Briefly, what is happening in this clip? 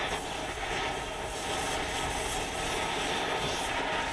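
Oxy-fuel torch flame hissing steadily as it heats the starter ring gear on a flywheel.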